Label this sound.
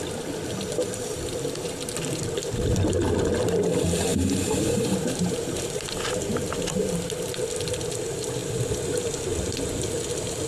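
scuba bubbles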